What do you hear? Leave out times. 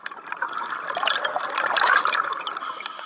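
Scuba diver breathing underwater through a regulator.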